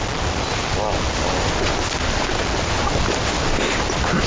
envole doie sauvage, chateau de dampiere
enregistré lors du tournage Louis XVI la fuite à varennes darnaud selignac france 2
Dampierre-en-Yvelines, France